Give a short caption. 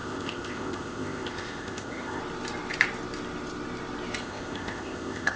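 Raw lobster tail shell clicking faintly as fingers pry the meat loose from inside it.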